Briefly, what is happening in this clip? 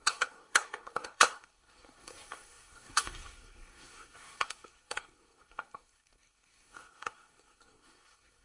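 Looking Glass Portrait display and its stand being handled and fitted together: irregular clicks and knocks of plastic parts.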